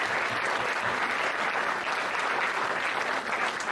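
A roomful of people applauding, many hands clapping together at a steady level.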